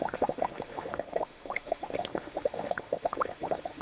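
Water bubbling, a dense run of small irregular pops and blips like a pot at the boil.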